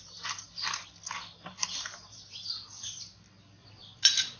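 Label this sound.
monkey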